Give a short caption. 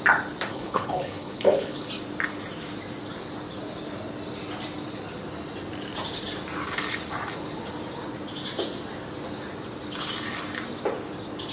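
Hands working dry flour in a stainless steel mixing bowl: soft rustling and a few light clicks, over a faint steady hum.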